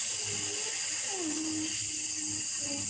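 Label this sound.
breathing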